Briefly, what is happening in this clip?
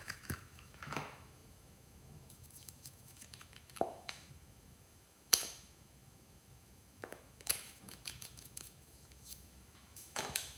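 Zippers on small silicone coin purses being pulled open, and small plastic toys being handled: scattered short zipper rasps, rustles, and light clicks and taps.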